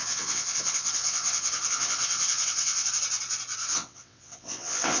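A marker scratching in quick back-and-forth strokes as it colours a cardboard toilet paper roll, stopping about four seconds in. Two light knocks follow, as the cardboard rolls are stood on the table.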